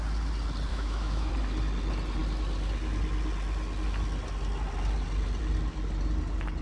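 1983 GMC 6500 grain truck's gasoline engine idling steadily.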